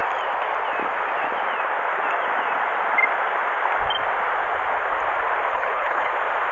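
Shallow rocky mountain stream running: a steady rush of water over stones, with one small click about three seconds in.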